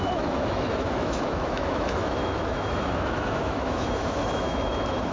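Steady background hum of a large airport terminal hall, with indistinct distant voices and a few faint clicks.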